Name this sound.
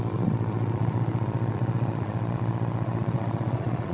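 engine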